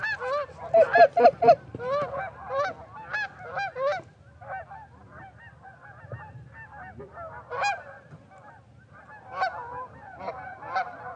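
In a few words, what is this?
goose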